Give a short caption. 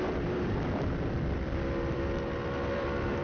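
Aprilia RSV4 Factory's V4 engine through an SC-Project CRT exhaust, heard from on the moving bike with wind rush underneath.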